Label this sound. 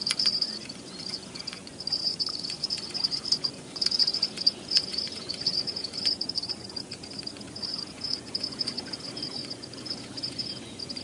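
insects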